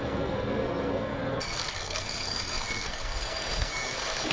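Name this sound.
MIG welder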